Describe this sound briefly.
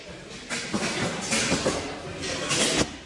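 Indistinct voices in a large echoing hall, with a few sharp thuds of arrows striking a foam target boss.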